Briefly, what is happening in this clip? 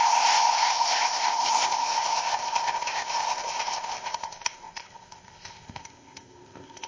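Comandante C40 hand burr grinder grinding coffee beans.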